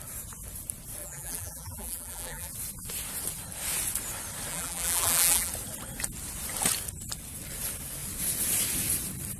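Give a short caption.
Rustling and handling noise of a padded fabric carp sling being carried over grass.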